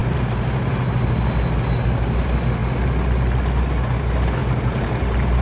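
A steady low hum of a running engine under a faint even hiss.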